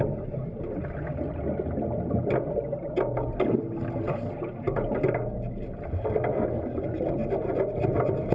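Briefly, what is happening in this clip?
Underwater rumble and bubbling from a diver's helmet exhaust and an underwater wet-welding arc, picked up by a submerged camera.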